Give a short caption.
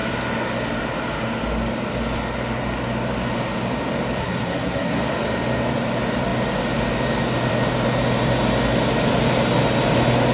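The AutoTram Extra Grand, an extra-long articulated bus, driving past.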